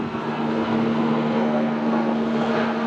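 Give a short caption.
Helicopter running steadily: a constant multi-tone engine and rotor hum, with wind buffeting the microphone.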